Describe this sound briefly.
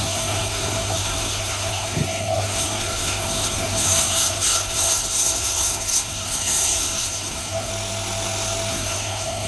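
A wood lathe runs with a steady hum and whine while a hand chisel cuts and scrapes a spinning wooden spindle. The cutting noise comes and goes in spells as the tool is pressed to the wood and eased off.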